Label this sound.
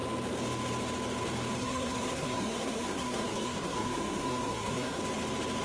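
diesel locomotive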